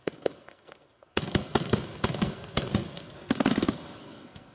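Aerial firework shells bursting. Two light cracks near the start, then from about a second and a half in a quick run of sharp bangs, each trailing off in an echo, with a dense cluster just before four seconds. The bangs die away near the end.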